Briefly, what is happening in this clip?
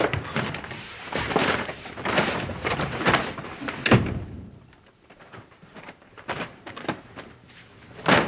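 A room door opening and thudding shut, with footsteps on a hard floor and paper shopping bags rustling.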